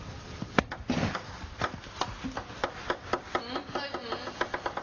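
Table tennis ball: a sharp knock about half a second in, then the ball bouncing on a hard surface, the bounces coming faster and faster as it settles to rest.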